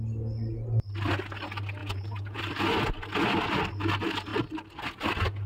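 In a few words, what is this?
plastic bag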